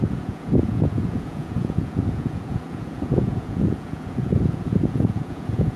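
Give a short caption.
Wind buffeting the microphone.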